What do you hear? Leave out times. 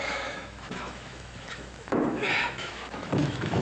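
Staged fistfight.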